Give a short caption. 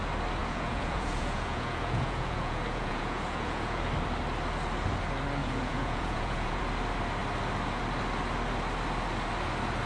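Steady drone of diesel passenger trains idling at a station platform, with a constant low engine hum.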